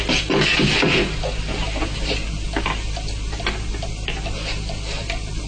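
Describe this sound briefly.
Handling noises at a record player.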